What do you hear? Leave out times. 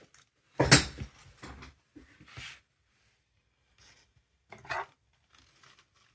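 Folded paper strips being handled and set down on a wooden table.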